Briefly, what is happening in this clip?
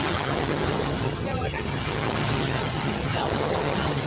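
Small waves washing up onto a sandy shore, a steady wash of surf, with wind buffeting the microphone.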